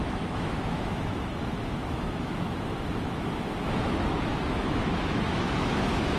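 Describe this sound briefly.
Heavy king-tide surf crashing and churning against a rock seawall, with wind rumbling on the microphone.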